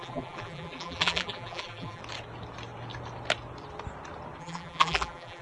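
Doberman chewing and biting a half-frozen raw skinned squirrel: irregular crunches and clicks of teeth on meat and bone, with sharper cracks about a second in, near the middle and about four and a half seconds in, over a low steady hum.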